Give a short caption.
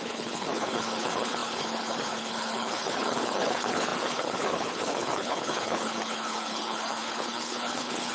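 Go-kart engine running steadily under way, heard from on board the kart.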